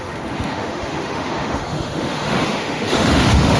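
Small sea waves washing at the shoreline, with wind on the microphone. The noise swells to a loud rush about three seconds in, then cuts off suddenly just before the end.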